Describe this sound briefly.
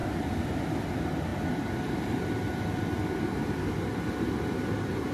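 Steady rushing noise of flowing water spilling through a culvert into a canal, with a faint steady hum under it.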